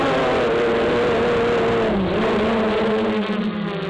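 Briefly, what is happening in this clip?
Electric motors and propellers of an FPV drone heard up close through its onboard camera's microphone: a loud, steady buzzing hum whose pitch wavers up and down with throttle.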